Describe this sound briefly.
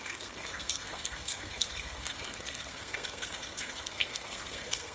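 Steady rain: a continuous hiss of falling water with many sharp drop splashes and patters scattered all through it.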